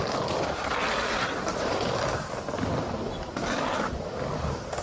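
Skateboard wheels rolling on a wooden bowl. The rumble swells and fades about once a second as the skater carves up and down the walls.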